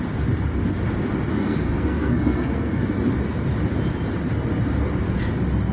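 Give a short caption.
Commuter Line Bandung Raya train running along the track, a steady rumble of wheels on rails.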